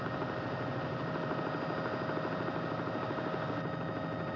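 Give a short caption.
Helicopter heard from inside the cabin: the rapid, even chop of the rotor blades under a steady whine, running at a constant level throughout.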